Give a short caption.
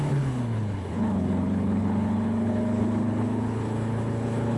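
1966 VW Beetle engine through a dual glass-pack exhaust, first running at low revs.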